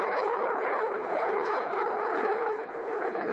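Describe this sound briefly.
Eurofighter Typhoon's twin EJ200 turbofan engines as the jet flies a display pass: a loud, broad rushing jet noise.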